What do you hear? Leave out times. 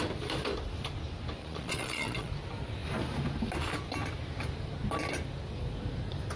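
Scattered light clicks and knocks of a plastic personal-blender cup being handled and twisted on its base, with the odd clink of kitchenware, over a low steady background hum. The blender motor is not running.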